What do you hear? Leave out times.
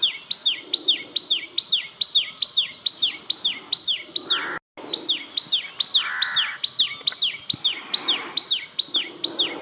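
A small long-tailed songbird singing.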